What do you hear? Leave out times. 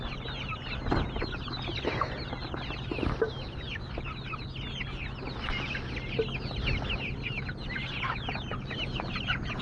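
A flock of chickens clucking and calling, with many short high calls overlapping all the time and a few sharp clicks among them.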